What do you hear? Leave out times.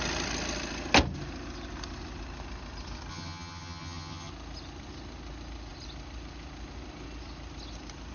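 Audi A3 2.0 TDI four-cylinder diesel engine idling steadily.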